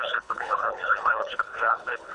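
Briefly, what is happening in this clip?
Continuous speech with a thin, narrow sound, as if heard over a radio or phone line.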